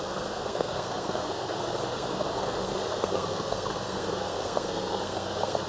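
Steady hiss of an old film soundtrack, with a few faint crackles.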